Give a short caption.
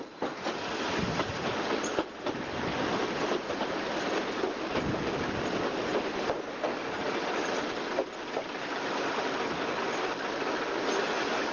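Diesel express train pulling into a station and standing at the platform, its running noise steady throughout.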